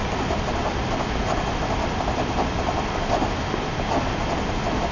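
Pen writing on a sheet of paper: faint strokes over a low steady hiss.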